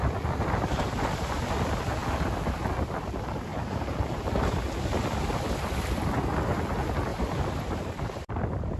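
Strong wind buffeting the microphone over rough lake waves washing and breaking on the shore, a dense, steady rush. The sound drops out for a moment near the end.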